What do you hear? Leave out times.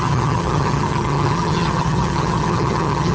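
Truck engine running steadily.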